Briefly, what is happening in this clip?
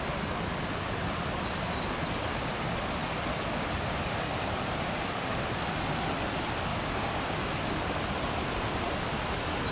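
Creek water rushing over rocks, a steady rush that grows a little louder, with a small bird's short high calls heard faintly several times.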